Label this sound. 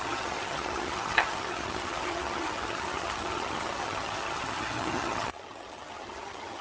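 rain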